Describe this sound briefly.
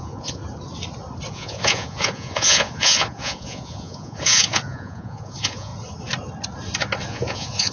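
Hand tools clinking and knocking on metal parts during work on a car engine: scattered sharp clicks and clinks.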